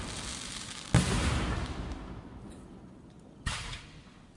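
Aerial fireworks shells bursting overhead: a sharp boom about a second in, the loudest, and a second one a little before the end. Each fades away over a second or two.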